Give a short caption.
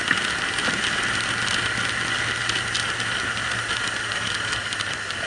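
Onboard sound of a motorcycle on the move: steady engine note under wind and road noise, with a few sharp clicks.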